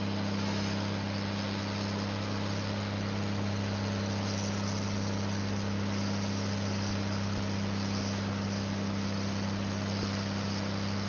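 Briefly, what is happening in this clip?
Cummins diesel engine of a GE 80-ton center-cab switcher locomotive running hard at a steady high throttle, a loud unbroken drone at close range to its exhaust stack. It is the only one of the locomotive's two engines still working, the other having failed, so it carries the whole train.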